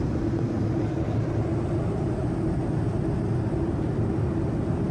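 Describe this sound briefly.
Airliner cabin noise: a steady low rumble of engine and airflow with a constant hum running through it.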